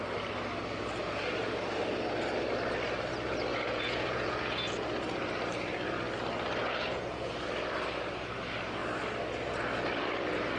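VL Viima II biplane's radial engine and propeller droning steadily in flight, swelling a few times in loudness.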